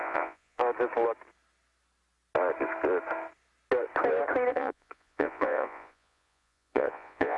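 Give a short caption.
Radio voice chatter from the spacewalk: a string of short spoken transmissions, thin and narrow like a radio loop, each cut off sharply with dead silence between them. The exchanges are spacewalk crew and ground talking the connector work through.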